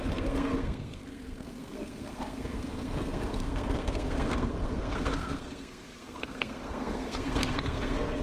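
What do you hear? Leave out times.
Mountain bike riding down dirt forest singletrack: tyres rolling over dirt and roots, with wind and rumble on the handlebar-mounted camera's microphone. A steady hum runs through most of it, easing off briefly a few times.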